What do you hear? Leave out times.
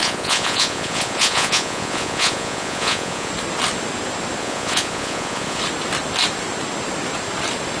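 Cube4You 3x3x7 plastic cuboid twisty puzzle being turned by hand: irregular clicks and clacks of its layers snapping round, sometimes several in quick succession, over a faint steady hiss.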